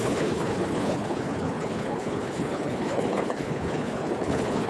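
A rocky river rushing steadily over stones, with a few faint clicks of camp gear being handled.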